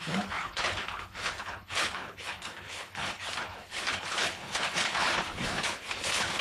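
A large sheet of tracing paper rustling and crackling as it is handled and cut to size with scissors, in quick irregular crinkles that grow louder near the end.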